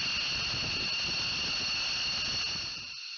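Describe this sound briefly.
F-15 fighter jet's engines running at taxi power: a steady high whine over a rumble.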